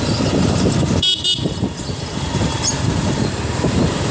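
Low, steady rumble of a Yamaha MT-15 motorcycle riding through city traffic, with a vehicle horn beeping twice in quick succession about a second in.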